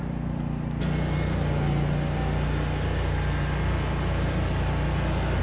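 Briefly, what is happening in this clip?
A motor vehicle engine idling steadily.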